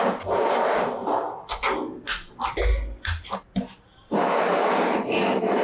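Hands rubbing and pressing a slab of small magnetic balls on a hard table: a gritty scraping rustle broken by sharp clicks as the balls shift and snap against each other, with a low thump near the middle.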